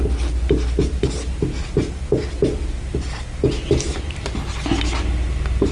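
Marker pen writing on a whiteboard: irregular short taps and scratches, several a second, as figures are written, over a steady low hum.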